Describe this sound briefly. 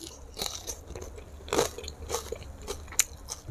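Close-miked eating: crunchy bites and chewing of crispy fried food.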